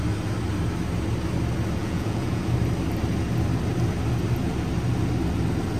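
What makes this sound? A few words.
room noise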